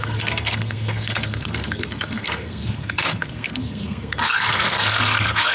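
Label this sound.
RC car motor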